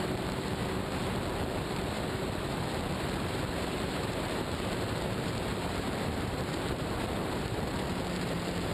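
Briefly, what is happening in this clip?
Lotus 61 Formula Ford's engine heard from the car's onboard camera, running at high revs under a heavy rush of wind and wet-track noise.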